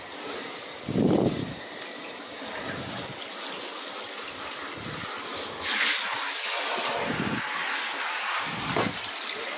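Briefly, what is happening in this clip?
Handheld shower spray running over a wet cat's fur and splashing into a bathtub, a steady rush of water. A few dull thumps sound through it.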